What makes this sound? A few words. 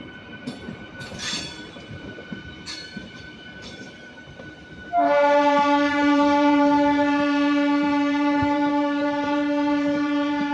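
train horn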